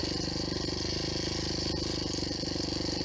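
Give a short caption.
Off-road motorcycle engine running steadily under throttle while riding through snow.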